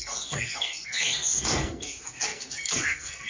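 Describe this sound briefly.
Bali mynas in an aviary chirping and calling in short, scattered calls.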